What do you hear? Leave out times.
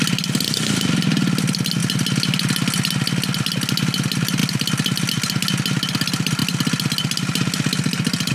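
Desert Aircraft DA150 twin-cylinder two-stroke gasoline engine of a large-scale Gee Bee R2 model plane running steadily.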